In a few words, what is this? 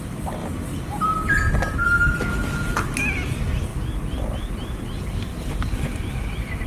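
bird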